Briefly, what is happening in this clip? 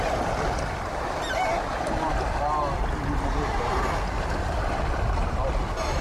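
Wind on the microphone and water rushing along the hull of a sailing yacht under way, a steady low rumble, with indistinct voices talking underneath.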